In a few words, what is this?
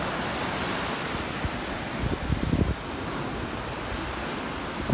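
ocean surf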